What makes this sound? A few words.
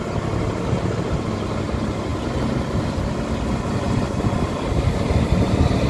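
truck engine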